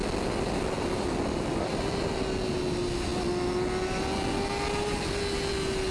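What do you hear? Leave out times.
Kawasaki ZX-25R's 250 cc inline-four engine pulling away hard.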